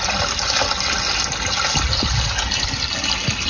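Water poured steadily from a bucket into an open pool pump's strainer basket, splashing as it fills the pump housing and the suction pipes. This is hand-priming a pool pump that has lost prime.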